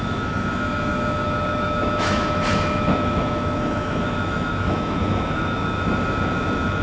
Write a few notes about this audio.
train, station, message pass sanitaire info covid 19 sncf, passenger, captation Zoom H4n